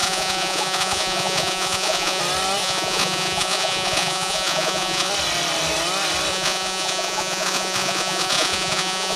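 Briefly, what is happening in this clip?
Several chainsaws running at once while carving wood, each engine's pitch rising and falling on its own as it cuts.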